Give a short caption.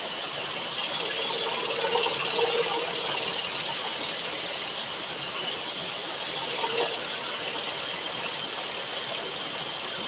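Scroll saw running, its fine blade reciprocating and cutting a thin wooden panel along a pattern line, with dust extraction running alongside.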